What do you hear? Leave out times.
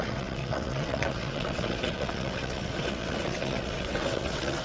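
A pot of vegetables frying in tomato pasta sauce, with no water added yet, sizzling and bubbling steadily with faint scattered pops.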